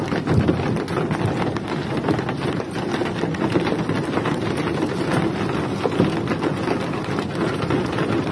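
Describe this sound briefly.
Heavy hailstorm: hailstones and rain pelting down, a dense, steady patter of countless small impacts.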